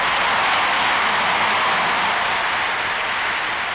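Large stadium crowd cheering a goal: a steady wash of many voices that starts abruptly and eases slightly toward the end.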